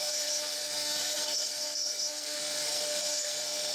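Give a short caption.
CNC router spindle running with a steady whine while its bit cuts a carved relief into a wooden door panel, the rough rasp of the cutting rising and falling as the bit moves through the wood.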